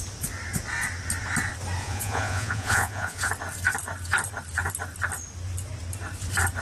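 Stone roller crushing and grinding green chillies, garlic and ginger on a stone grinding slab (sil-nora): a run of short gritty crunches and knocks of stone on stone. A hen clucks over it.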